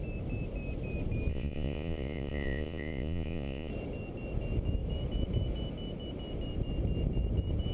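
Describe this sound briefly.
Paragliding variometer beeping in rapid pulses.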